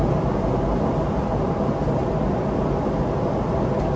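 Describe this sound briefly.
Steady cabin noise of a Boeing 777-300ER airliner in flight.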